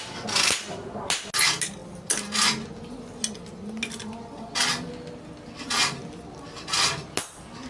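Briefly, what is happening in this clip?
Hand hammer striking a steel knife blade on an anvil while forging and bending it.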